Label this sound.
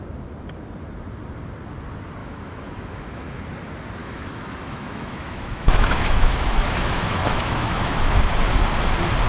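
footsteps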